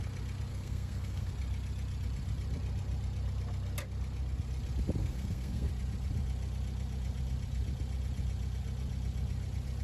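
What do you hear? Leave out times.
Fordson E83W's 1172 cc side-valve four-cylinder engine idling steadily, its noisy tappet freshly adjusted.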